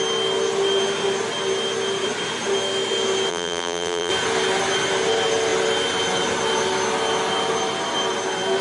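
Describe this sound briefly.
Hoover WindTunnel Rewind upright vacuum cleaner running steadily as it is pushed over carpet and rugs: a constant motor tone over the rush of air.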